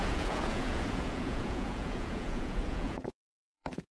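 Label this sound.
wind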